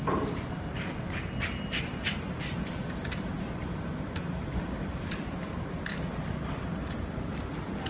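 Light plastic-and-metal clicks and taps as a monitor bracket is handled and fitted onto a telescopic pole: a quick run of clicks a little over half a second in, then single clicks every second or so, over a low steady hum.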